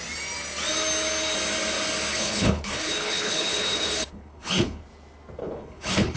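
Electric drill running against a wall: it speeds up to a higher whine about a second in, cuts out briefly near three seconds, runs again and stops just over four seconds in. A few short knocks and handling bumps follow, the loudest near the end.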